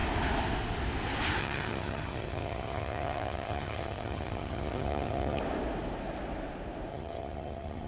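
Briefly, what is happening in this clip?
Airbus A350-900 jet airliner's Rolls-Royce Trent XWB turbofans at takeoff power as it rolls past down the runway and climbs away.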